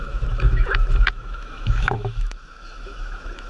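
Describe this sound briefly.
Scuba diver breathing underwater through a regulator: irregular bursts of exhaled bubbles rumbling past the camera.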